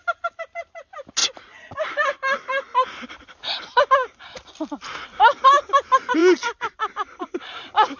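A woman laughing and squealing in rapid, high-pitched bursts, opening with a quick run of even "ha-ha-ha" notes, then rising and falling cries. There is a sharp click about a second in.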